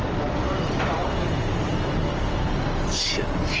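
Steady city street noise of passing traffic, with pedestrians' voices and a short sharp hiss about three seconds in.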